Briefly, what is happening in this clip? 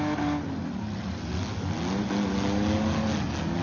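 Several six-cylinder demolition derby cars' engines revving up and down together as the cars drive and push in the arena, with sharp bangs here and there from cars hitting each other.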